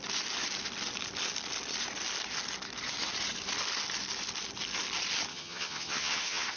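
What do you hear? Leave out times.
Pink tissue paper crinkling and rustling continuously and unevenly as hands unwrap it from a small gift.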